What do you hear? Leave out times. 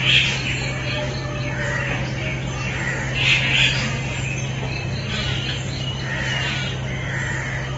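Crows cawing in short bouts.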